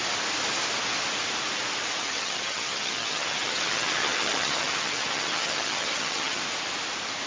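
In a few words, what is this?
rain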